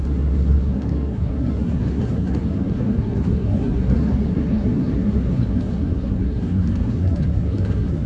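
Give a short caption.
City bus running along the road, heard from inside the cabin: a steady low engine drone with road noise, its pitch drifting up and down as the bus changes speed.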